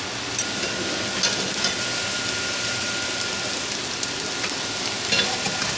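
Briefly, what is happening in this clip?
Beaten eggs sizzling as they fry into an omelette in a hot nonstick skillet.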